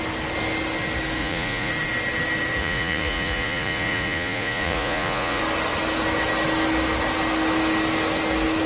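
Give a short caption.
Rhino-Mat automatic floor mat wash and dry machine running steadily while a rubber floor mat is fed through it: a blower-like rush with a steady low hum and a thin high whine.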